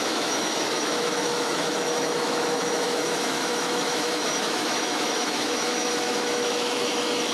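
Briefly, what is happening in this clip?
Hoover PowerScrub XL Pet carpet cleaner running over carpet, its suction motor a loud, steady whine.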